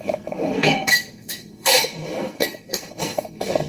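Metal lids being screwed onto glass mason jars: metal-on-glass clinks, two sharp clacks about a half and one and a half seconds in, and smaller clicks and light rapid ticking as the lids are turned.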